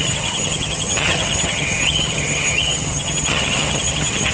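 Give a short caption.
Steady high-pitched insect drone with a faster pulsing insect trill that comes and goes, and a few short chirps. Over it, scattered faint snaps and rustles as leafy local spinach (bayam) stems are cut by hand with a small knife.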